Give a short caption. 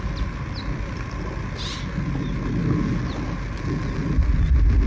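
Outdoor ambience: a faint steady rush, the dull roar of the Crooked River below the rim, with small birds chirping now and then.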